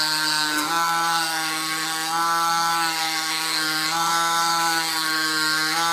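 A permanent-makeup (micropigmentation) pen's small motor buzzing steadily while its needle fills in an eyebrow tattoo. Its pitch shifts slightly a few times as the load on the needle changes.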